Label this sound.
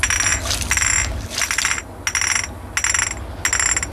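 glass bottles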